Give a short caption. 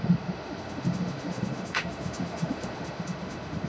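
Small metal manicure tool scraping and ticking against fingernails in quick light strokes.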